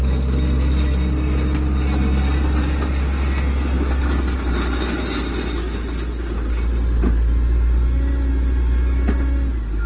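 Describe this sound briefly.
Caterpillar 906 compact wheel loader's diesel engine running, its speed rising and falling as the machine manoeuvres.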